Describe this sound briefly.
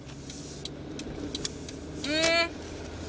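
Steady low hum of a car's engine and road noise heard inside the cabin while driving slowly in traffic.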